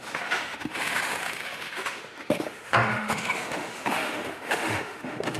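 Cardboard shipping box and bubble wrap being handled: rustling and scraping with many small clicks, and a sharper knock a little under two and a half seconds in.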